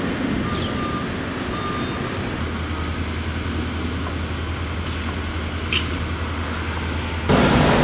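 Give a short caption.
Heavy construction equipment running on a building site, a steady engine drone with some wind on the microphone.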